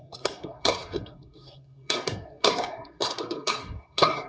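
Metal spatula and a second metal utensil clanking and scraping against a metal wok while tossing shredded parotta with egg and vegetables for kottu roti. The strikes come in an irregular run of about eight or nine, each ringing briefly.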